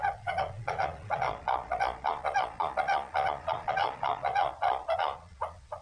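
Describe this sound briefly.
Female chukar partridge calling.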